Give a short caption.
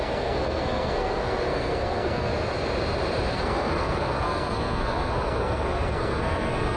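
Airbus A310 (RCAF CC-150 Polaris) twin turbofan jet engines running as the airliner taxis close by.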